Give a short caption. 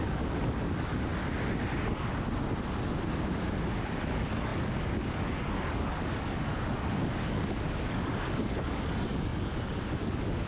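Steady rumble of road and wind noise from a car driving along, with no distinct events.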